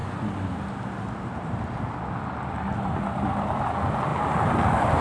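Cars passing on a city street: a steady rush of tyre and engine noise that grows louder as a vehicle approaches, loudest near the end.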